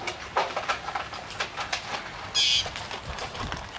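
A dog eating from a plastic bowl: irregular sharp clicks and crunches as it chews and its muzzle knocks the bowl. A bird gives one short, high call about two and a half seconds in.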